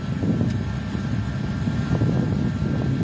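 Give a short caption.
A vehicle's steady low rumble of engine, road and wind noise while driving down a street.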